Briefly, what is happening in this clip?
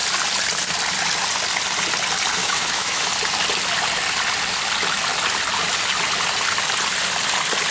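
Water from a small pump-fed garden waterfall splashing and trickling steadily over rocks into a creek.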